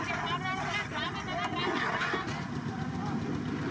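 Prawns frying in a large pan of oil over a wood fire, a steady noise throughout, with people talking over it in the first couple of seconds.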